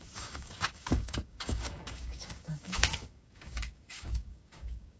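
Irregular light clicks and taps, about three a second, some slightly louder than others.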